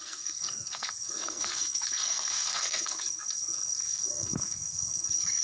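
Footsteps rustling and splashing through wet swamp grass, with scattered snaps of stems and a sharp knock about four seconds in, over a steady high-pitched drone.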